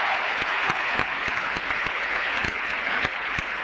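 Theatre audience applauding steadily, with close, distinct hand claps standing out from the crowd's clapping.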